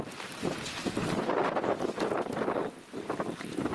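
Strong winds from a severe thunderstorm gusting hard against the microphone, loud and uneven, surging and easing every second or so.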